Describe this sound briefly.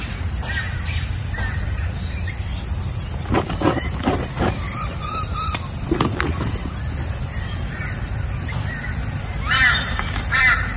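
Outdoor ambience.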